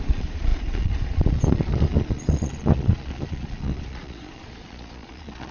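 Mountain bike riding down a dirt trail: a steady rumble of wind on the microphone and tyres rolling over the ground, with the bike rattling and knocking over bumps, busiest one to three seconds in and easing off near the end.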